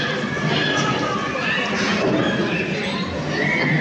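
Several voices of the gathering, with high, drawn-out vocal calls that rise and fall in pitch, about a second in and again near the end.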